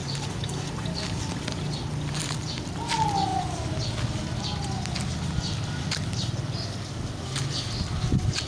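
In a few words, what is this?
ambience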